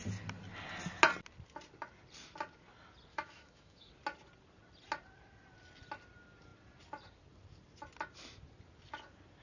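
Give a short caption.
Knife slicing a green bell pepper held in the hand: a string of short crisp cuts, with pieces dropping into a metal bowl.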